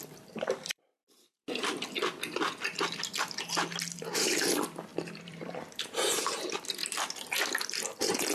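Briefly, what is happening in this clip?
Close-miked eating of spicy ramen broth with rice soaked in it.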